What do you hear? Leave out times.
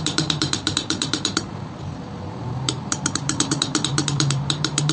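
Metal palette knife spreading and mixing thick acrylic paint, the tacky paint giving bursts of rapid sticky clicking with each stroke, broken by short pauses between strokes.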